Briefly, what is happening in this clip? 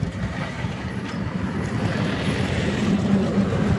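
Road noise while riding a bicycle: wind buffeting the microphone.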